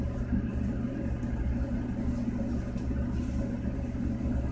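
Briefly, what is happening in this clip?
A wooden spatula stirring and scraping pork in a frying pan, heard as faint irregular scrapes over a steady low hum.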